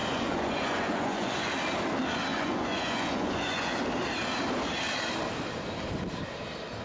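Double-stack intermodal freight cars of a fast CSX train rushing past, their steel wheels clattering on the rails. The sound eases off about two-thirds of the way through as the last car goes by and the train pulls away.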